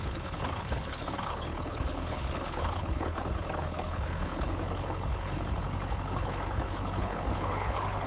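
Low, steady tractor engine running sound as the toy mini tractor drives through sand, pulling its trailer.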